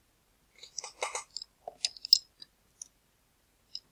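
Small plastic LEGO pieces clicking and rattling as a hand sorts through a pile, a quick cluster of clicks followed by a couple of single ticks.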